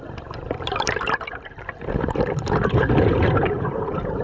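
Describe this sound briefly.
Scuba diver breathing through a regulator underwater: a short hiss of inhaling.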